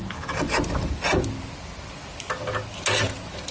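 Metal bike-rack upright being worked into its mounting socket: scraping metal on metal with several knocks and clunks, the loudest about two and a half seconds in.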